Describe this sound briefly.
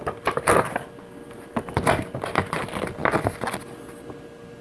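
Cardboard box of a Paqui One Chip Challenge being handled and opened, with scattered knocks and rustles.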